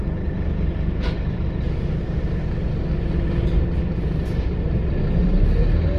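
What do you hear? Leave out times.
Scania K230UB single-deck bus's diesel engine pulling hard under acceleration, heard inside the passenger cabin.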